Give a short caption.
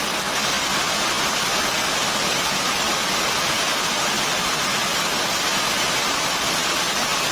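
Heavy rain falling as a steady, even hiss.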